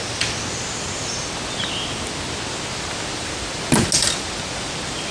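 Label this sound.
camp cot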